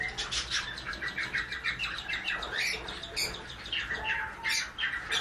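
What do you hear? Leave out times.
A pair of sun conures chattering while mating: a steady stream of short, rapid chirps and squawks.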